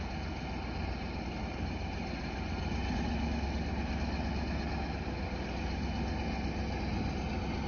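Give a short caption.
Heavy diesel engines of a Caterpillar D11 bulldozer and a bogged excavator running under load as the dozer pulls the excavator out of the mud on straps.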